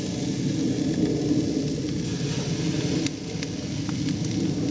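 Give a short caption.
Butterflied chicken drumsticks sizzling on the hot grate over a charcoal fire, the sizzle swelling louder in stretches as more pieces are laid down. A few sharp clicks sound over it.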